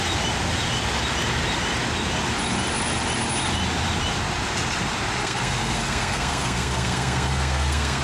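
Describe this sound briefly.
Steady traffic noise with a low engine rumble and tyre hiss on a wet road.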